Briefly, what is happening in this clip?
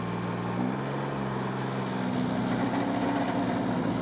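Ammann SV 12 tandem roller's small diesel engine running steadily as the roller drives.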